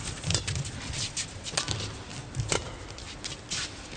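Badminton racket strikes on a shuttlecock in a fast doubles rally: sharp, short hits roughly once a second, with the players' footsteps thudding on the court between them.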